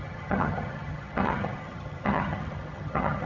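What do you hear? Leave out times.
A hand tool striking repeatedly at a manhole under repair.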